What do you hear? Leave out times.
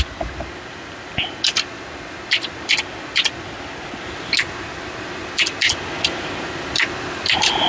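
Typing on a computer keyboard: short, irregular runs of key clicks with pauses between them as a command is entered.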